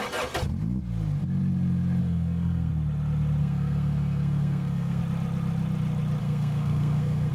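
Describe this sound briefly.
2007 Lotus Exige S's supercharged 1.8-litre four-cylinder engine, fitted with a Larini Club Sport aftermarket exhaust, starts up and runs at a steady idle.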